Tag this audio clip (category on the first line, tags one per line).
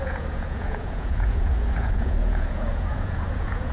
Soundscapes > Nature
phenological-recording
modified-soundscape
artistic-intervention
sound-installation
natural-soundscape
Dendrophone
nature
soundscape
alice-holt-forest
data-to-sound
field-recording
raspberry-pi
weather-data